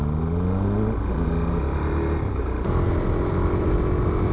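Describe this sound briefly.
Suzuki DRZ400SM single-cylinder engine accelerating hard through the gears.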